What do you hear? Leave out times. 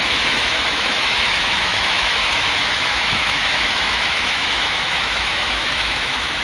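OO gauge model train, a Hornby Class 91 locomotive hauling Mk4 coaches, running along the track.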